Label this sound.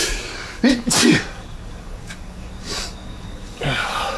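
sneeze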